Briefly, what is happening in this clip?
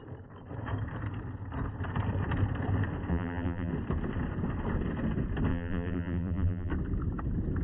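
Water rushing down a wooden marble-run chute and splashing into a plastic tub, with glass marbles rolling and clicking against each other and the board.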